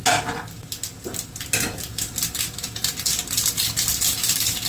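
A pot of noodles boiling hard, a dense crackle of bubbling, with one sharp knock about a quarter second in. The pot is on the verge of boiling over.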